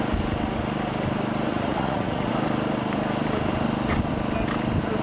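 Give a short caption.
Horse cantering on sand arena footing.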